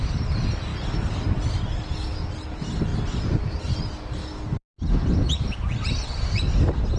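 Birds chirping in short, high calls over a strong low rumble. The sound cuts out completely for a moment about four and a half seconds in, then the chirping carries on.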